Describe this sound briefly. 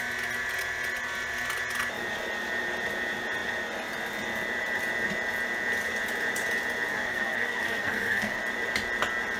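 KitchenAid Heavy Duty stand mixer driving its meat-grinder attachment, a steady, loud, high-pitched motor whine as it grinds chunks of venison and pork.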